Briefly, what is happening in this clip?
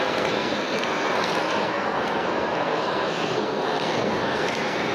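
Hose-fed gas blowtorch flame burning with a steady hiss while it heats old laminate to loosen its glue, with a few sharp ticks scattered through as a scraper lifts the softened sheet.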